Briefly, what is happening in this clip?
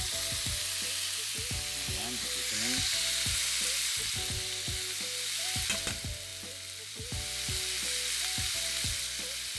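Sliced pork frying in a hot wok, with a steady sizzle throughout.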